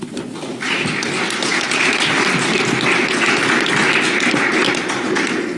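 Audience applauding: a round of clapping that swells about a second in and dies away near the end.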